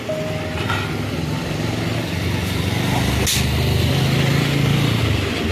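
A heavy vehicle's engine running with a low steady hum, growing louder toward the middle and easing off near the end, with one sharp knock about three and a half seconds in.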